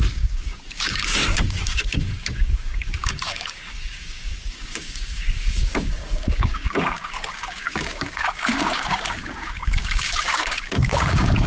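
Canoe being paddled across calm water: a wooden paddle dipping and pulling, with splashes and drips between strokes and small sharp knocks on the hull. A low rumble comes in near the end.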